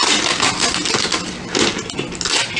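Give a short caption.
Present packaging being handled and unwrapped: irregular crinkling and clicking of paper and plastic.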